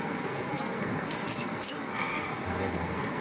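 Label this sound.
chopsticks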